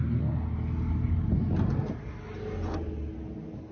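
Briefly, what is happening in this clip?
Light aircraft piston engine running, its speed and loudness shifting several times, with scattered knocks from handling.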